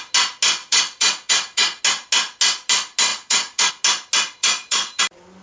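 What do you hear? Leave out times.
Planishing hammer striking a sheet-metal armour vambrace held over a flat stake.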